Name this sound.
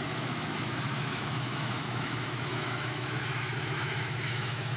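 freight train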